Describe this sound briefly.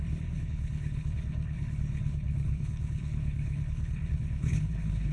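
An engine running steadily at a low, even speed.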